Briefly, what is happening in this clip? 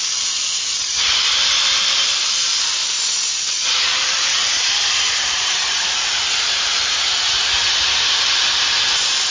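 Angle grinder with a cut-off disc cutting through a steel bed frame: a loud, continuous grinding, its pitch sagging now and then as the disc bites into the metal.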